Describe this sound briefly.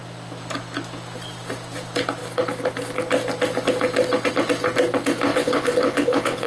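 Screwdriver driving a small terminal screw down onto a wire in a plastic switch housing.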